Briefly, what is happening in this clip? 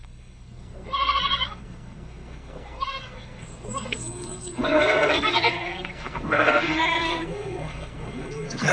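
A flock of sheep and lambs bleating.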